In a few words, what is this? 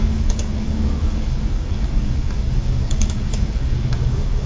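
computer mouse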